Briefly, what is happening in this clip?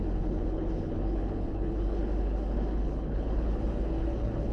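Tatra 8x8 truck running on the road, heard from inside the cab.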